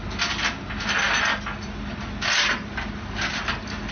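Irregular metallic clanks and rattles of tie-down gear being worked at the rear of a flatbed tow truck, the loudest about two and a half seconds in, over the steady hum of the tow truck's idling engine.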